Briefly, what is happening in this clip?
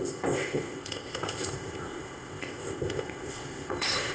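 Small steel open-end wrench clicking and clinking against the aluminium Honda CBX oil pump body and its relief-valve cap as the cap is snugged up hand tight: a run of light, separate metallic clicks.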